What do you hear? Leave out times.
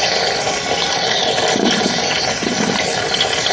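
Motor oil trickling out of an open priming port on a Gen III Hemi engine block into a plastic catch jug, with a watery gurgle as air seeps back into the oil system.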